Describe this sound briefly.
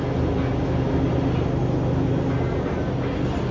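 Inside an Otokar Kent C-12 city bus under way.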